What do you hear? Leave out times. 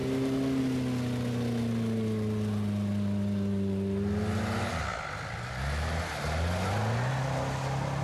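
Off-road 4x4 engine running hard at fairly steady revs, its pitch swelling and falling slightly.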